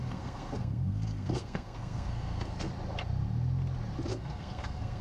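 Suzuki SJ-series off-roader's engine running under load, its revs rising and falling several times as the driver works the throttle to creep over rough ground. A few sharp cracks and knocks sound through it.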